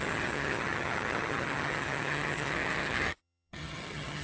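Steady rush of flowing floodwater, an even noisy hiss, with the sound dropping out completely for a moment a little over three seconds in.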